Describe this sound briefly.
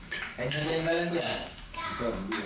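Spoons and forks clinking and scraping against dinner plates during a meal, a string of separate sharp clinks.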